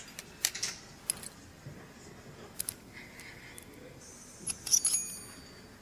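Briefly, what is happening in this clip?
Small metal tools and watch parts clicking and tapping at watchmakers' benches: sparse sharp clicks.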